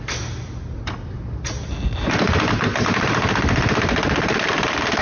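Impact wrench hammering in a rapid, even rattle for about three seconds, starting a little after two seconds in and stopping abruptly. A few faint clicks and wind noise come before it.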